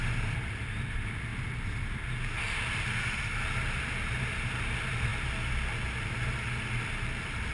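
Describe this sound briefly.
Motorcycle riding at steady road speed, its engine and wind noise heard from a camera mounted on the bike.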